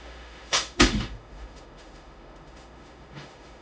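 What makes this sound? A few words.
kitchen items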